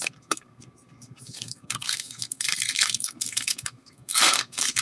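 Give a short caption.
Foil wrappers of trading card packs being torn open and crinkled, in several bursts of ripping with short pauses between.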